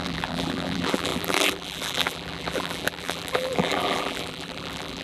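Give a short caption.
Steady patter of rain with scattered clicks and knocks as a leather carry case is opened and printed pint glasses are lifted out of it.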